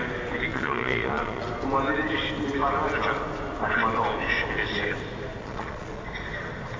Misraħ ir-Repubblika, Żejtun, Malta - prayer and procession in the streets
The devotion towards the Passion of Jesus Christ has strong roots in Malta. When the Knights of St. John came to the Maltese Islands in 1530, they brought with them relics of the Passion, which helped to foster this devotion among the people.
Street procession, prayer amplified from inside the church, footsteps
(SD702, DPA4060)
Iż-Żejtun, Malta, 7 April